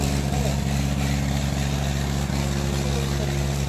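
Tractor's diesel engine running close by, loud and steady at an even pitch.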